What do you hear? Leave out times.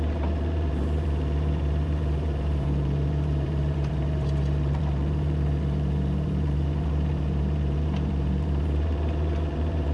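Mini excavator engine running steadily.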